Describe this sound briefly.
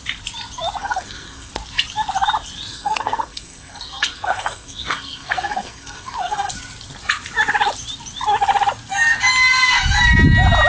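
Turkeys calling.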